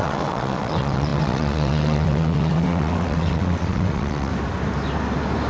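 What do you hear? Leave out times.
Low, steady hum of a running engine over background traffic noise, its pitch drifting a little.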